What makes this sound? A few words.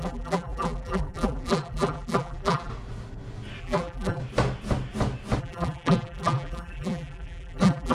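knife chopping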